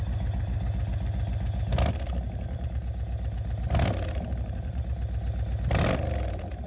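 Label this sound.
motorcycle engine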